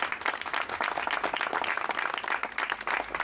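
A small group of people applauding, their individual handclaps distinct.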